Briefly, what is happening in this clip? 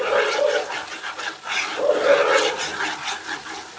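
Metal spoon scraping tomato paste out of a bowl and stirring it into peppers frying in olive oil in a non-stick pan, with light sizzling.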